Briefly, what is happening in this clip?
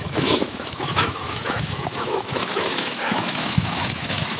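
Two Irish water spaniels running and bounding through grass: irregular footfalls of paws on turf with rustling of the grass.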